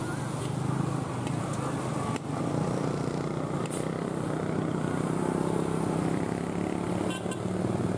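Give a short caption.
A steady vehicle rumble.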